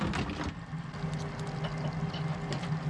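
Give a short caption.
Boat's outboard motor idling with a steady low hum.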